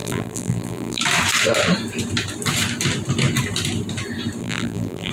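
Light clicks and knocks of kitchen items being handled on a counter, with a short cluster of clatter about one and a half seconds in. The hand mixer is not running.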